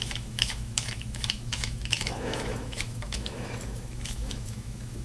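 A hand screwdriver clicking faintly and irregularly as it turns a small screw into a titanium frame lock folding knife during reassembly, with several clicks a second over a low steady hum.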